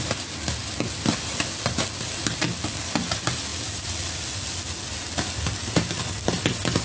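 Morning Glory sparklers burning: a steady fizzing hiss broken by many small crackling pops.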